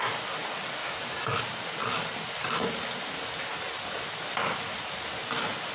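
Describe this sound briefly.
Kitchen knife slicing green chilies on a plastic cutting board.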